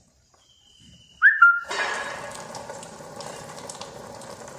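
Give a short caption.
Silver-dip cleaning liquid poured from a bottle, splashing over a silver ornament and into a plastic tub.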